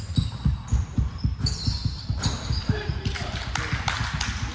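Basketball game on a hardwood court: a quick irregular run of low thuds from balls bouncing and feet running on the wooden floor, with short high sneaker squeaks and players' calls in the background.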